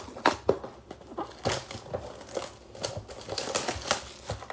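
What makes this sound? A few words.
packaging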